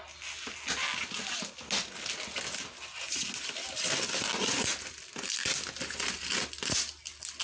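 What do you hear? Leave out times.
A cardboard box being unpacked: packing tape cut and torn, and plastic wrapping crinkling and rustling, with scattered sharp clicks and knocks.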